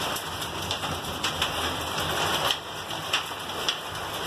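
Hail and rain pattering on a translucent roof overhead, with irregular sharp hits of single hailstones striking the panels.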